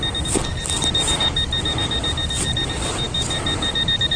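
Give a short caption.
A handheld metal-detecting pinpointer, a RicoMax, beeping rapidly at one steady pitch in long runs that stop and start, the sign that its tip is near a buried metal target in the dig hole. Short knocks and scrapes of digging in soil come between the beeps.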